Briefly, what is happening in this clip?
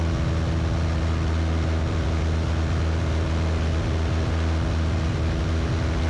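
Cessna 172's piston engine and propeller running steadily in flight, a constant, unchanging drone.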